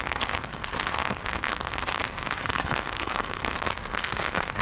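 Vinyl record surface noise: a faint, dense, irregular crackle of clicks over a steady hiss, cutting off suddenly near the end.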